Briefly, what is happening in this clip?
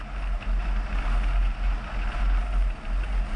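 A car driving at steady road speed: constant rumble of wind buffeting the microphone, with road and engine noise.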